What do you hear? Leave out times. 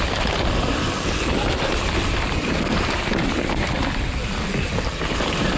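Mountain bike descending a loose dirt forest trail: continuous tyre rumble and wind noise on the microphone, with frequent knocks and rattles from the bike over bumps.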